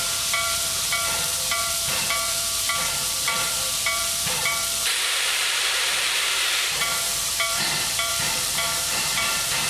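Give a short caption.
Nickel Plate Road 765, a 2-8-4 Berkshire steam locomotive, approaching slowly with a steady hiss of steam and a repeating ringing.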